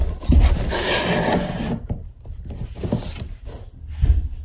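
Phone handling noise: two knocks and a rustle of clothing against the microphone as the phone is moved and set down on a wood floor, then small knocks.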